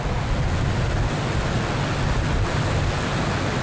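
Steady background noise, an even hiss with a low hum beneath it, during a pause in speech.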